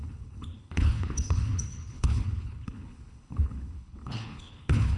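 Basketball dribbled on a gym's hardwood floor: four bounces about a second and a quarter apart, each ringing briefly in the hall, with short high sneaker squeaks between them.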